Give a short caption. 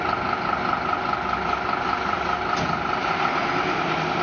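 Scania fire engine's diesel engine idling with a steady buzzing hum.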